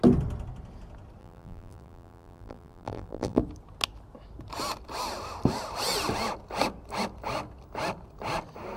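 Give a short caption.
A few heavy knocks as a plywood panel is set into the deck opening.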